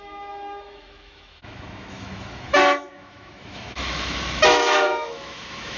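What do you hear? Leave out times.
A string of train horn blasts from several different trains, one after another: multi-note chord horns sounded in long and short blasts, one falling in pitch as the train passes.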